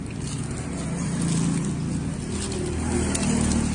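A motor vehicle's engine running with a steady low hum that grows a little louder over the first second, then holds.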